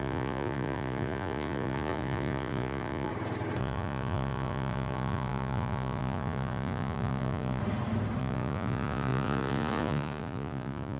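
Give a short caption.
An engine running steadily nearby.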